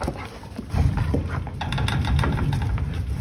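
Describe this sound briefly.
Adolescent wolf jumping up against a chain-link fence.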